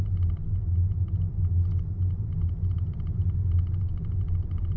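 Steady low road and tyre rumble heard inside the cabin of an electric Tesla Model Y driving along a street, with a faint rapid ticking over it.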